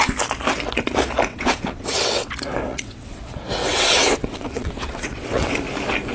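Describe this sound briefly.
Close-miked crunching and chewing of napa cabbage kimchi.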